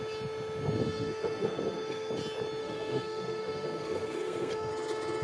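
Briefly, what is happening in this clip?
A power tool's motor running with a steady hum, with irregular scraping and knocking of wood being cut.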